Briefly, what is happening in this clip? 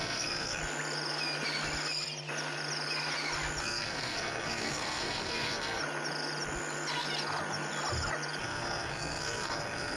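Wild bush ambience of insects chirping in a fast, steady pulse high up.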